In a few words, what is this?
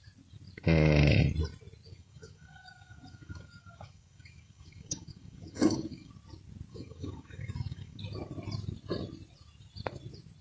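grunt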